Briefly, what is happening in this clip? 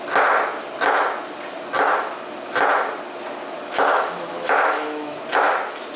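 Kitchen knife chopping a small red onion on a wooden cutting board.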